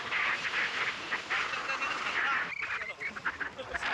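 Several young men laughing and whooping on a moving motorcycle, in short broken bursts, with wind rushing over the microphone.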